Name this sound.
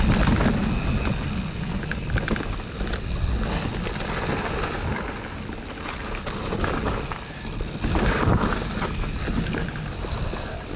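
mountain bike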